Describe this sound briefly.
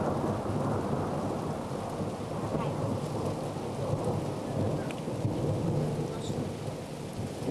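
Thunderstorm: heavy rain falling.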